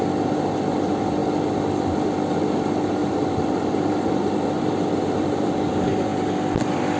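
Steady machine hum with a low, even hiss, holding a couple of constant tones; a single sharp click near the end.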